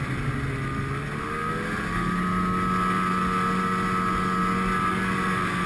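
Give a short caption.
Snowmobile engine running continuously as it travels a groomed trail, its pitch dipping and climbing again a few times as it eases off and speeds back up.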